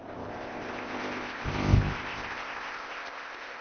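Large audience applauding, starting abruptly, with a deep low thump about halfway through.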